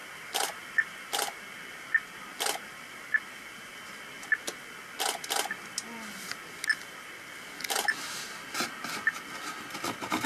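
Scattered sharp clicks and knocks, with a short high chirp repeating steadily about once a second.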